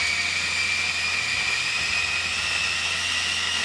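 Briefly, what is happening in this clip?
Food processor motor running steadily as it grinds roasted peanuts, sugar and oil, the nuts breaking down from crumbs into a paste.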